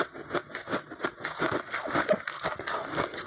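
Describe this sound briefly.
Fast crunching of blended pink ice being chewed.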